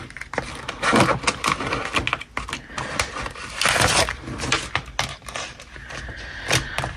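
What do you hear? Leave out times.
A clear plastic cash envelope crinkling and rustling as paper bills are handled and slipped in, in several short bursts with light clicks in between.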